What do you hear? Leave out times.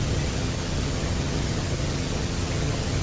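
Steady electrical hum and hiss, with no real sound picked up, because the camcorder's microphone was unplugged.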